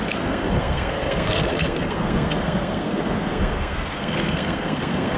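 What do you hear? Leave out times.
Metal climbing gear, karabiners and quickdraws on a harness, jingling and clinking irregularly as a climber moves and places protection on granite, with scrapes against the rock. A low rumble of wind on the microphone runs underneath.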